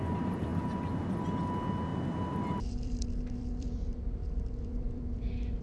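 Airliner cabin noise in flight: a steady roar of engines and airflow with a steady whine over it. About two and a half seconds in it cuts abruptly to another stretch of cabin drone with a steady low hum and rumble.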